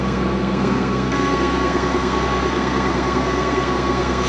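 Farm tractor engine idling steadily.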